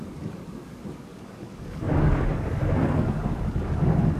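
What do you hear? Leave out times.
Stormy sea ambience: a steady wash of rain and wind.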